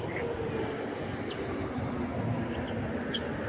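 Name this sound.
background rumble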